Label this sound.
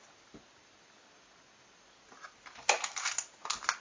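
card wrapper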